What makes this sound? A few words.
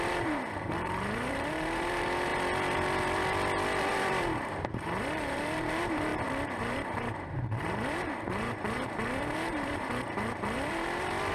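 car engine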